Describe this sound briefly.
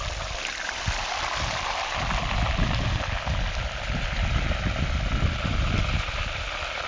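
Pork roast searing in a hot 5-quart cast-iron Dutch oven over a campfire.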